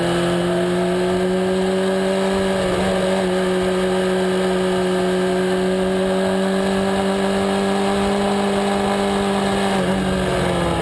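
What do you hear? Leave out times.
Onboard sound of a sport motorcycle's engine running steadily at moderate revs at low road speed, with wind noise over the microphone.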